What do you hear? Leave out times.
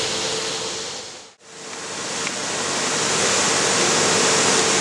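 Tile edge-rounding machine running with its blower fan: a steady, loud hiss over a low hum.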